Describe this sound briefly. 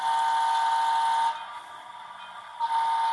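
Sound-equipped HO scale model steam locomotive blowing its whistle through the model's speaker.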